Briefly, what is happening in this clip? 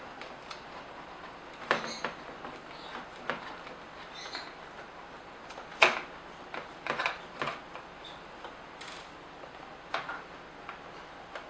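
Screwdriver working screws out of a Nikon SB900 flash's plastic housing: irregular small clicks and ticks of metal tool on screw and plastic as parts are handled.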